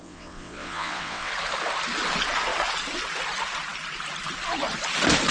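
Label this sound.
river water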